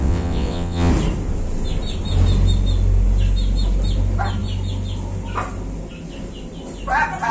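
A pet parrot chirping in quick runs of short, high calls, over a steady low hum that fades out near the end.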